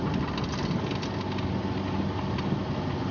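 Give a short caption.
Car engine and road noise heard from inside a moving car. The low engine hum is steady and its pitch shifts a few times, with scattered small clicks and rattles over it.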